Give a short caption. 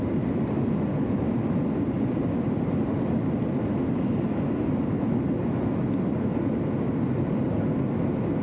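200 series Shinkansen train running at speed through a tunnel, heard inside the passenger cabin: a loud, steady rumble with no change throughout.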